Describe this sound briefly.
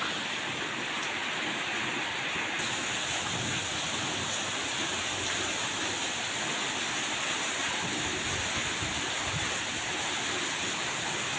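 Heavy tropical rain pouring down in a steady, unbroken rush.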